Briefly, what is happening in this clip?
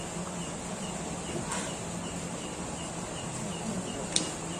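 Sharp clicks of badminton rackets striking the shuttlecock and shoes on the court during a rally.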